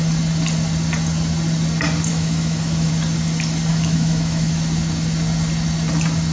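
A baby macaque eating a sweet: scattered small clicks and ticks of chewing and handling, with a sharper click near the end, over a steady low hum.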